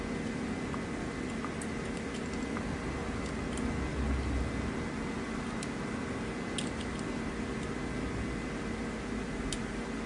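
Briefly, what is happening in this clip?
A handful of faint, sparse clicks from a dimple pick working the pins of a pin-in-pin mortise lock cylinder under tension while the last unset pin is sought.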